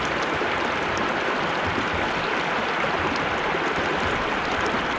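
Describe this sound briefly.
Shallow stream flowing over rocks: a steady, even rush of running water.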